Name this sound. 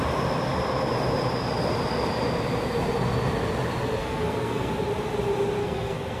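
subway train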